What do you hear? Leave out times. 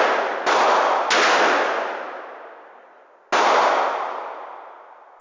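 Five shots from a large-calibre revolver, each ringing out in a long echoing decay in the indoor range.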